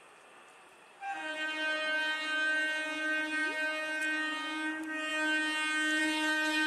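Horn of an approaching Indian Railways EMU local train: one long, steady blast that starts abruptly about a second in.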